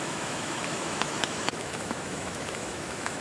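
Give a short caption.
Steady rain falling.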